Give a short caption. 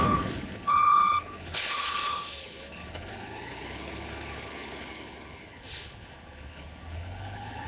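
Front-load garbage truck servicing a dumpster.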